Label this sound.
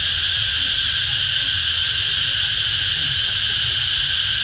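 insects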